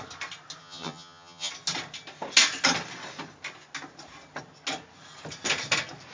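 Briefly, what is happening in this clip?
Metal ATV loading ramps being yanked and shaken in a pickup bed, giving a string of irregular clanks and rattles as they knock against the upright arm and lock pin that hold them; the lock keeps them from coming free.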